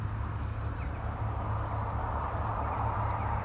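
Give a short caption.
Countryside ambience.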